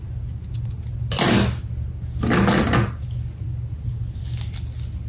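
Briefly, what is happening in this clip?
A comb and fingers working through thick, dry natural hair.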